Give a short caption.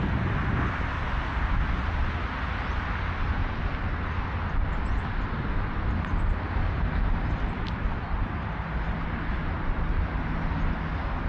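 Outdoor ambience dominated by a steady low rumble of traffic, slowly getting quieter.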